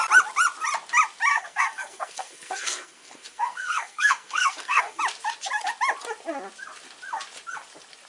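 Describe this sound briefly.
Four-week-old Parson Russell Terrier puppies whimpering and yipping.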